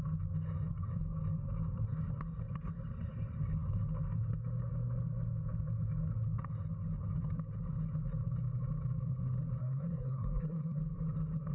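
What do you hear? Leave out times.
Onboard sound of a Power Racing Series car, a modified ride-on toy car with an electric drive motor, running at speed: a steady low hum whose pitch wavers slightly, under constant rattling.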